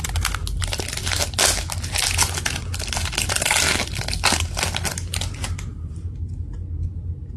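Foil trading card pack wrapper crinkling and tearing as it is pulled open by hand: a run of sharp crackles for about six seconds that then stops.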